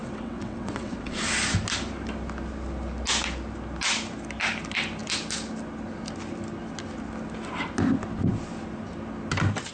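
Plastic back cover of a Blackview BV5000 rugged phone being pressed into place around its edges by hand, giving a series of sharp clicks and knocks with a brief rustle of handling before them.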